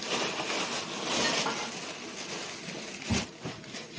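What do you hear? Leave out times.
Light knocks and clinks of tableware during a meal.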